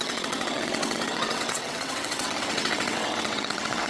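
Two-stroke chainsaw engine running steadily, held in the hand.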